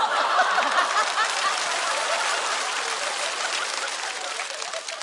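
Studio audience laughing and applauding after a punchline: a dense wash of many laughing voices and clapping that dies away near the end.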